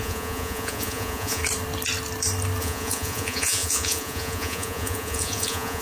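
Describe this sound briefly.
Close-up eating sounds of braised pig's trotter: wet chewing, sucking and lip smacks, with scattered sharp clicks from chopsticks and the plate. A faint steady hum sits underneath.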